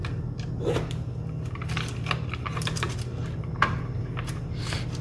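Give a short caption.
Light, irregular clicks and scrapes of a screwdriver and copper wire against an electrical receptacle's screw terminals as the wires are fastened, over a steady low hum.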